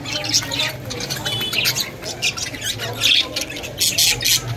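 A flock of budgerigars chattering, with many short, rapid, overlapping squawks and chirps.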